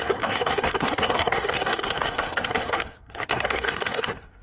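Cheap Chinese scooter engine catching on a kick-start, running raggedly for about three seconds and dying, then firing again for about a second on another kick and cutting out: a hard-starting engine that won't keep running.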